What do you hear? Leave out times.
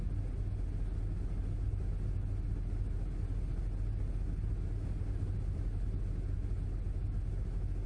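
A Toyota AE86's five-valve 4A-G four-cylinder engine idling steadily, heard from inside the cabin.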